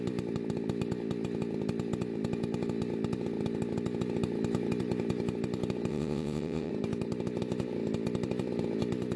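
Husqvarna two-stroke chainsaw running steadily at a low, even engine speed, idling without cutting.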